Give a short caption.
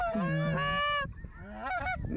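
Goose calling, loud and close: repeated honks and clucks in short runs with brief pauses between them.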